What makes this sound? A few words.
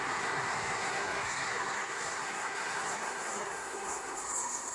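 train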